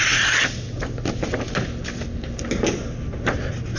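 Scissors cutting through a printed heat-transfer sheet, a short rasping slice of paper in the first second, followed by a few faint clicks of handling.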